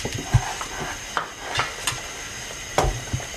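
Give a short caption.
Wooden spatula stirring and scraping a nonstick wok of simmering chutney as cornflour slurry is mixed in.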